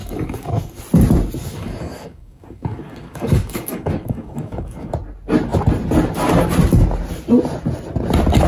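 Handling of a cardboard box: flaps and inner cardboard dividers being moved and packaged contents shuffled, with rustling and a few sharp knocks. There is a loud knock about a second in, and a busier run of knocks near the end.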